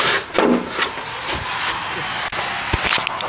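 Plastic engine cover being pushed down onto its rubber-clip mounting pins: rubbing of plastic and sharp clicks as it seats, the loudest click about half a second in and a few more near the end.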